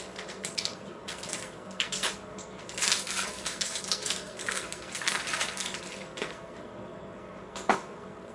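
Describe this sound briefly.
Epson L4160 ink-tank printer's mechanism working.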